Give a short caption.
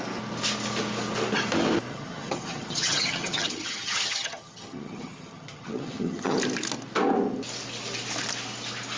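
Gas burner flame running under a wire grill rack while green onions char, with scattered clicks of metal tongs.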